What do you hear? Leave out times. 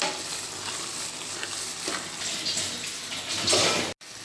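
Wooden spoon stirring and scraping grated carrot halwa as it fries and sizzles in a pan.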